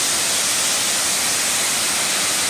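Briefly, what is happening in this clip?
Waterfall pouring in a broad curtain over a low, straight crest onto rocks and churning through rapids below: a steady, loud rush of water.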